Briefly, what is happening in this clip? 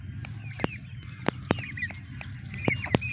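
Young Aseel chicks peeping.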